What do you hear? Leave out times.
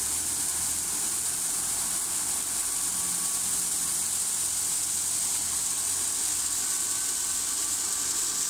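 Small belt-driven wheat thresher running steadily while threshing wheat: a low engine drone from the engine driving it under a loud steady rush of straw and grain through the machine.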